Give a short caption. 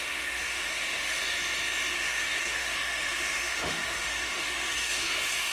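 JS class 2-8-2 steam locomotive at work in the yard: clanking and knocking over a low rumble.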